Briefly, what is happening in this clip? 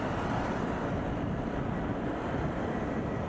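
Motorcycle riding at highway speed: a steady rush of wind on the microphone mixed with the engine and tyre noise of the bike at cruise.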